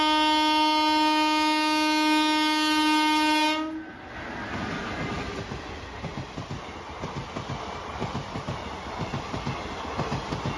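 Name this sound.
passenger train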